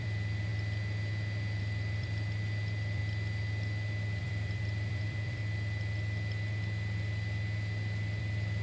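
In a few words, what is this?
helicopter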